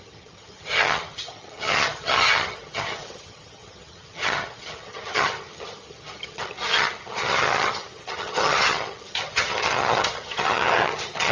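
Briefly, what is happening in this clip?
A cat scratching and raking granular cat litter in a plastic litter tray with its paws.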